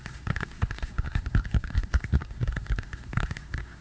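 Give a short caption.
Close-miked tapping on plastic objects.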